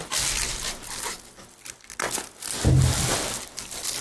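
Foil wrapper of a Panini Donruss basketball card pack crinkling as it is torn open and the cards are pulled out, with a dull thump about three seconds in.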